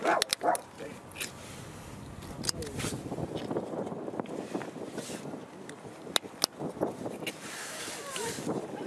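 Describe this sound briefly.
Plastic lug bolt covers being pulled off an alloy wheel with a removal tool, and the wheel tools being handled: scattered sharp clicks and knocks over steady handling noise.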